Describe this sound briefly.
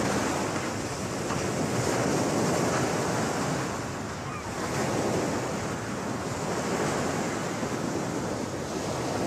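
Ocean surf breaking on a sandy beach.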